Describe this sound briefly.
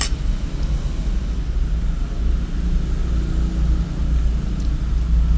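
A steady low rumble runs throughout.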